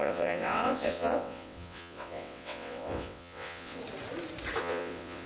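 Metal spatula stirring and tossing noodles in a wok, with scattered scrapes and knocks of metal on the pan over a light frying sizzle.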